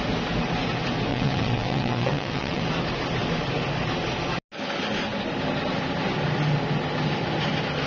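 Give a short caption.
Steady running noise of a rubber injection-molding machine and an electric pedestal fan.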